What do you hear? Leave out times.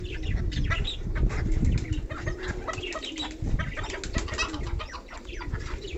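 Bantam chickens pecking at a crust of dried pigeon droppings on concrete: many quick, sharp taps and scratches, with short, low, soft bird calls repeating through them.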